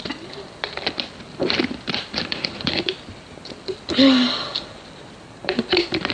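Handling noise from a phone held close: a run of small clicks and taps as fingers grip and brush it, then a second run near the end, with a short breathy sound in between.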